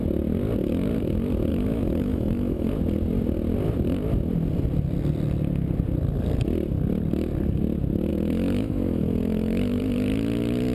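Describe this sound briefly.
Dirt bike engine running hard under way.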